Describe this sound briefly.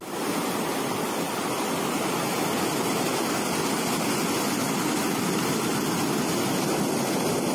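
Sea surf washing up a sandy shore, a steady rush of breaking waves.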